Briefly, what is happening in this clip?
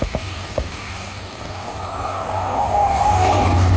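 Train rolling past on the line.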